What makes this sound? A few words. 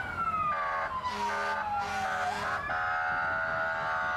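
fire truck siren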